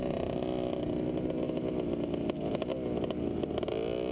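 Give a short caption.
Sport quad's engine heard from a camera on its own handlebars, running hard across sand, its pitch rising and falling continuously as the rider works the throttle.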